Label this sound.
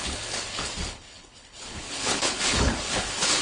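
plastic wrapping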